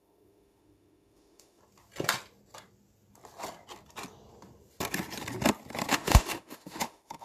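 Cosmetic containers and plastic packaging being handled and set down on a table: scattered clicks, knocks and rustling after a near-silent start, busiest in the last few seconds.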